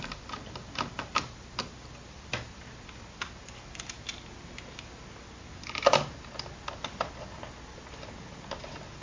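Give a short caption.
Phillips screwdriver driving screws into an Em50G data logger's plastic enclosure, with handling of the case.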